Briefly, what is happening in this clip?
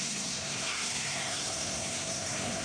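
A steady motor hum with a loud hiss, and a few light clinks of chopsticks against bowls.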